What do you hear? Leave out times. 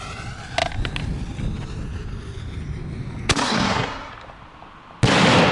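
DP salute shell being fired from a mortar rack.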